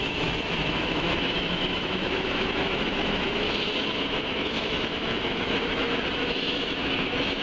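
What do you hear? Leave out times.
Metro train pulling out of the station and accelerating away: a steady loud rumble of wheels on rail with a whine that rises in pitch as it gathers speed.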